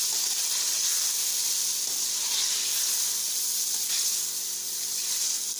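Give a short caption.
Chicken pieces and chopped tomatoes sizzling steadily as they fry in oil in a pan, with a spoon now and then stirring and scraping them.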